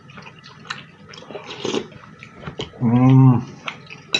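Close-up eating sounds: a metal spoon clinking against a ceramic bowl of dumplings in broth, with chewing and puffs of breath blowing on the hot spoonful. About three seconds in, a short low hum from a man's voice is the loudest sound.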